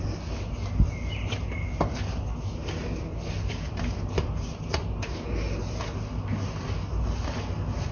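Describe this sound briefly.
Hands kneading soft yeast dough on a floured countertop: faint, irregular rubbing and pressing, with light taps and a few sharper knocks as the dough is pushed and turned against the counter.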